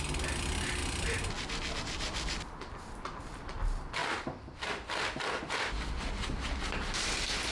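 Mountain bike cleaning sounds: a hissing, crackling haze from foamed degreaser on the chain at first, then several short squirts from a trigger spray bottle onto the fork and frame. Near the end comes a steady hiss of rinse-water spray.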